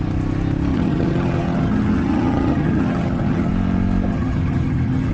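Trail motorcycle's four-stroke engine accelerating hard: the revs climb for about two seconds, drop sharply at a gear change about two and a half seconds in, then hold steady as the bike pulls.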